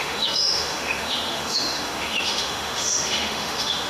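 Songbirds singing: a string of short, clear chirps and slurred whistles, several to the second, over a steady background hiss of outdoor ambience.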